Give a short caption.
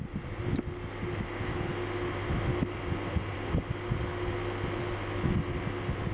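A steady mechanical hum, like a running fan, under frequent small irregular clicks and knocks of cast-iron grinder parts being handled and fitted together by hand.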